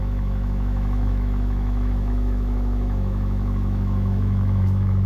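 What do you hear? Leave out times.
A 10th-gen Honda Civic's 1.5-litre turbo four-cylinder idling steadily through a custom exhaust with the muffler and resonator deleted, giving a low, even rumble.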